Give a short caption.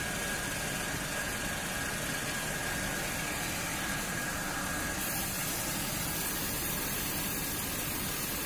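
Fortified rice production-line machinery running with a loud, steady mechanical noise.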